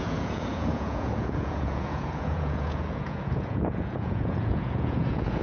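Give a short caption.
Road traffic running past on a city street, a steady low rumble with wind buffeting the microphone.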